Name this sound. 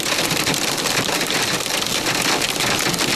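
hail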